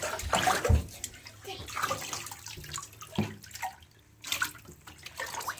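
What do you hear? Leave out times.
Shallow bathwater in a bathtub sloshing and splashing irregularly as a hand and feet move through it.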